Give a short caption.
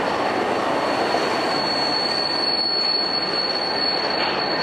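Freight cars rolling past close by: a steady rumble of steel wheels on rail with clicks over the rail joints.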